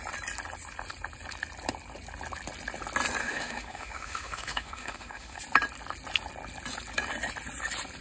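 Chicken curry bubbling in a pot over a wood fire while a metal ladle stirs it, scraping through the gravy, with a few sharper clinks against the pot about two seconds and six seconds in.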